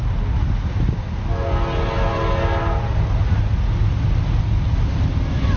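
Norfolk Southern diesel locomotive's air horn sounding one chord-like blast of about a second and a half, starting about a second in, as the train approaches, over a steady low rumble.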